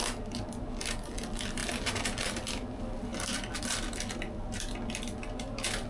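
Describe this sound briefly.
Paper tattoo stencil and paper towel crinkling and rustling as gloved hands press and smooth them onto the skin of an upper arm, in many irregular sharp crackles.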